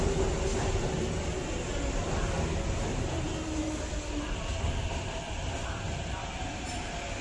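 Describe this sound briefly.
MTR Kwun Tong line electric train running into the station and braking alongside the platform, with a heavy low rumble of wheels on rail.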